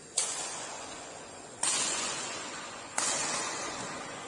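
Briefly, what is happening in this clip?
Badminton rackets hitting a shuttlecock in a rally.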